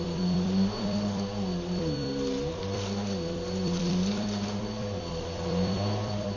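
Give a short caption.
Bissell upright vacuum cleaner running steadily with a high whine while pushed back and forth over carpet, its sound swelling and dipping with the strokes. There are brief rattling crunches as it sucks up grit and debris.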